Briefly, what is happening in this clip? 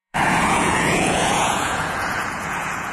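Distant expressway traffic noise with wind on the microphone.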